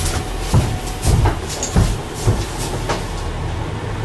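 Footsteps and a few scattered light knocks, one every half second or so, over a low steady hum.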